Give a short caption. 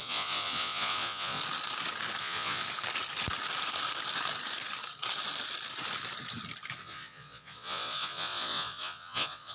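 Dry leaves and twigs crackling and rustling as hands sort through leaf litter, in spells with short lulls.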